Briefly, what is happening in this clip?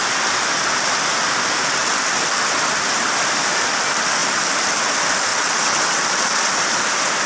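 Heavy tropical rain falling steadily on corrugated metal roofs and wet ground, with roof runoff splashing.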